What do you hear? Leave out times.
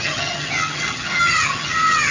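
A young child's faint, high-pitched voice, a few short falling calls or cries, over a steady low background hum of the pool area.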